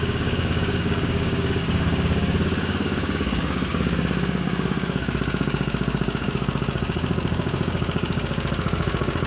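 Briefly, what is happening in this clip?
Modified Honda GX200 single-cylinder engine on a newly fitted Tillotson TCT carburetor, running steadily after tuning.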